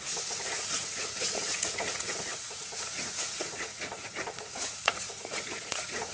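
Onion-tomato masala sizzling in oil in a clay pot while a spatula stirs and scrapes it, many short scraping strokes over a steady sizzle, starting about half a second in.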